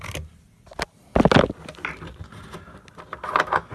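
Handling noise from a camera and lens adapter being moved in the hands: scattered light clicks and knocks, with one louder clunk about one and a half seconds in and a few more clicks near the end.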